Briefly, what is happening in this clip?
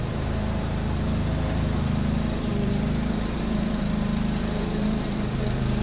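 Lawn mower engine running steadily under load.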